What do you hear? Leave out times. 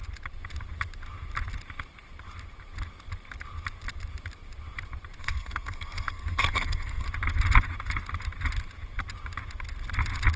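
Wind buffeting the microphone of a camera riding on a mountain bike as it descends a rough dirt trail, with a steady rumble and many small knocks and rattles as the bike goes over bumps.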